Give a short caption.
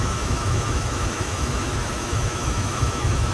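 Brazing torch flame burning steadily on copper refrigerant line, a continuous low rumble and hiss.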